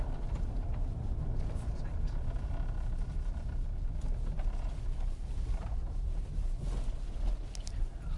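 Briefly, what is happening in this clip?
Inside the cabin of a 2023 Skoda Kodiaq driven fast over a rough dirt track: a loud, steady low rumble of tyres and suspension working over the rutted ground, with the car's engine running underneath.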